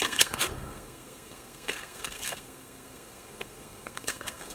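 Hockey trading cards being thumbed through by hand, each card slid and flicked off the front of the stack: faint papery clicks and rustles in a few short clusters.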